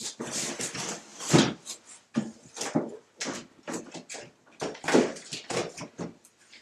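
A cardboard box holding a round fan being lifted onto a cube of air filters and shifted into place: irregular cardboard scrapes, rubs and knocks, the loudest about a second in.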